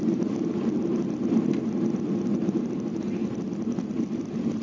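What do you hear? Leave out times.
Steady low rumble of a jet airliner's engines and rushing air heard from inside the cabin during landing and the rollout on the runway.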